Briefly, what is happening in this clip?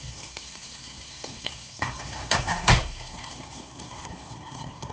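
Shelled ginkgo nuts cooking in a shallow layer of liquid in a hammered stainless yukihira pan: a steady sizzling hiss with several knocks and rattles as the pan is shaken and the nuts roll against the metal.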